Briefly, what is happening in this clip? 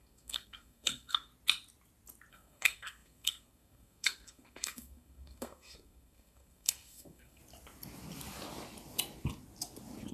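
Bubble gum being chewed close to the microphone.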